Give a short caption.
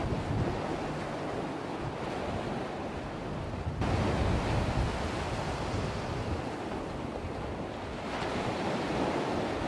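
Steady rushing of wind and choppy water, with wind buffeting the microphone.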